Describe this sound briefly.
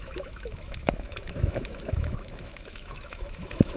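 Water heard underwater: low, uneven water noise with scattered faint clicks.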